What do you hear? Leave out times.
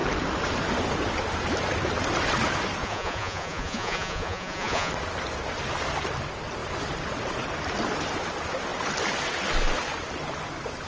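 Small sea waves washing onto a beach.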